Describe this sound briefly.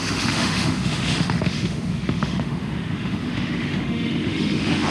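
Single-engine propeller fighter's piston engine running steadily.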